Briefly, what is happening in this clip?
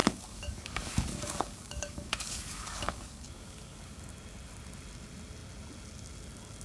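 A wire whisk stirring thick chocolate batter in a glass bowl.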